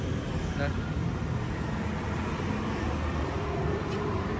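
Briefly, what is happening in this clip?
Steady low rumble of vehicle or traffic noise.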